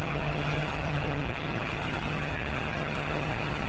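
Steady engine rumble from a fuel tanker truck running during refuelling of a helicopter.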